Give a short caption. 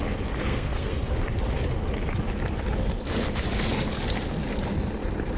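Wind buffeting the action camera's microphone on a fast mountain-bike descent, over the rumble and rattle of the bike's tyres on a dirt and gravel track.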